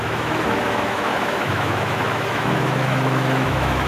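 Mountain creek water rushing over rocks and a small waterfall, a steady dense rush with no break. Low held tones sit underneath and shift to a new pitch every second or so.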